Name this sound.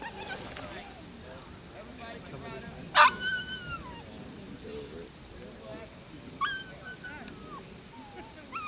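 dog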